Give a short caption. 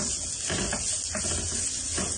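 Garlic, onion and fresh ginger sautéing in hot oil in a frying pan: a steady sizzle.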